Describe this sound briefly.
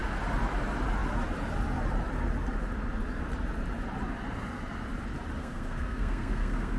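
Street traffic: cars driving past on a wet road, the hiss of their tyres swelling and fading over a steady low rumble.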